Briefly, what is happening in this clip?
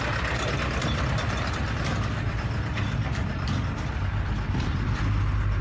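Dump truck engines running as the trucks drive past on a dirt track, with tyre and road noise.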